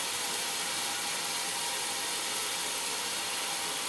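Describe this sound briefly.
Sawmill band saw running and cutting lengthwise through a large timber beam: a steady, high hiss of the blade in the wood.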